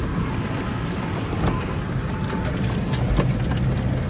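Truck crawling slowly over a narrow, rocky dirt track, heard from inside the cab: a steady low rumble of engine and tyres with frequent clicks, rattles and scratches from rocks underneath and sagebrush brushing along the sides.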